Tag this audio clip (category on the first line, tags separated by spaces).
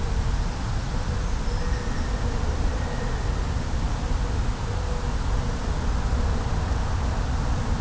Soundscapes > Nature
nature meadow phenological-recording natural-soundscape raspberry-pi soundscape alice-holt-forest field-recording